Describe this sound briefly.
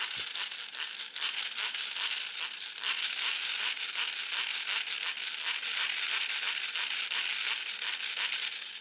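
Power-free hand blender worked by its press lever, its gear mechanism whirring with a fast rattle as the stainless steel whisk spins in the air.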